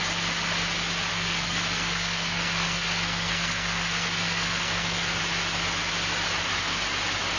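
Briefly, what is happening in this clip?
Steady machinery hum under an even rushing noise, unchanging throughout.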